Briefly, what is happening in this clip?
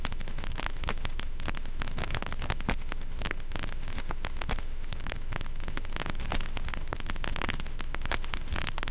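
Vinyl LP surface noise in a blank stretch of groove: a steady hiss and low hum, with irregular crackles and pops scattered throughout.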